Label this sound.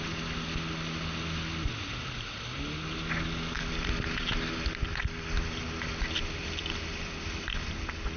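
outboard motor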